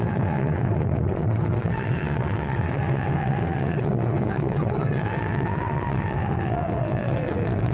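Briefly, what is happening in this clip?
Aircraft engines running with a steady low drone and a whine that rises and falls in pitch several times.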